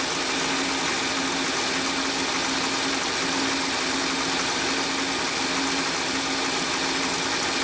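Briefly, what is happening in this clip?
Chinese mini lathe driven by a three-phase 1 HP motor on a variable frequency drive, turning a steel bar under cut: a loud steady running noise with a constant high whine.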